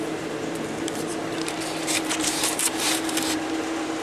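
A steady mechanical hum holding an even pitch throughout, with a cluster of light clicks and rattles from about two to three and a half seconds in as a hand handles the metal plow pump parts.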